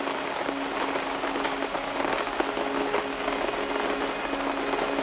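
Rain falling steadily on the campsite: a dense, even hiss made of many small drop ticks.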